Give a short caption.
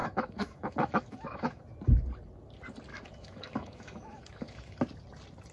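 Domestic ducks quacking, with quick runs of short quacks and a few longer calls.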